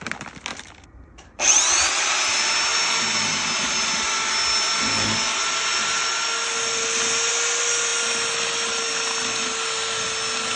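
Powdered tile mortar pouring from its bag into a plastic bucket, then a corded drill with a paddle mixer starting abruptly about one and a half seconds in and running steadily at full speed, stirring the thinset in the bucket.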